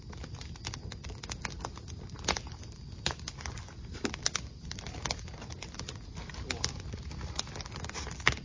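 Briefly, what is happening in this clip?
Crackling wood fire: a fireplace ambience track of logs burning, with many irregular pops and snaps over a low rumble.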